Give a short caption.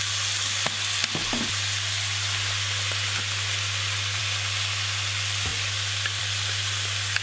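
Julienned carrots and zucchini sizzling in a nonstick wok while being stirred with a wooden spatula, with scattered scrapes and taps of the spatula against the pan.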